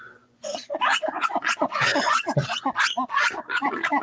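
Red ruffed lemurs giving their group yell, a ragged run of harsh calls starting about half a second in, heard through a phone video-call connection.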